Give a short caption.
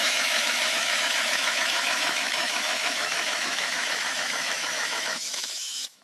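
Cordless drill driving a hand ice auger through lake ice: a steady motor whir with the grinding of the blades cutting ice.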